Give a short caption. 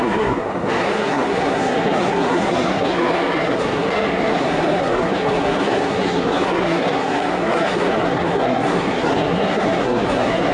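New York City Subway A train rolling into the station past the platform, a steady rumble of wheels on rail with occasional clicks as the wheels cross rail joints.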